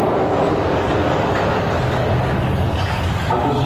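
Roller coaster pre-show soundtrack: a steady low rumble with a voice speaking through it, the voice growing clearer near the end.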